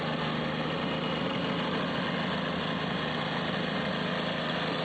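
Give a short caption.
Kawasaki H2 750 cc two-stroke triple idling steadily.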